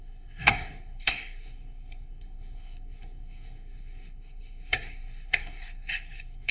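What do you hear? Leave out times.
Serrated knife cutting through beetroot and tapping against a plate.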